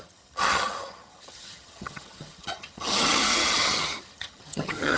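A person snorting a line of powder up the nose: a short sniff about half a second in, then one long, even sniff lasting about a second, and a breath near the end.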